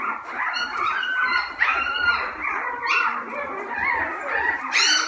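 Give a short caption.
A litter of newborn puppies squeaking and whimpering together, many short high cries overlapping without a break.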